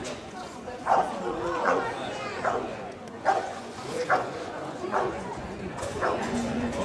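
Rottweiler barking at a protection helper, one sharp bark roughly every second from about half a second in.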